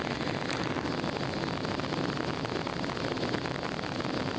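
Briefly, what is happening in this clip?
Steady cabin noise of a jet airliner climbing after take-off: engines and rushing air heard through the fuselage as an even, low rumble.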